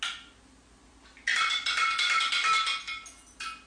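Metal spoon stirring milk in a glass quart mason jar, clinking and ringing against the glass. One tap comes just after the start, then a quick run of clinks lasting about a second and a half, and a couple of light taps near the end.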